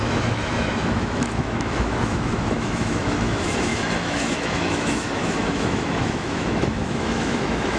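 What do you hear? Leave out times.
CN freight train of container well cars rolling slowly past, its wheels clacking over the rail joints, with a faint high squeal now and then as it brakes to a stop for a red signal.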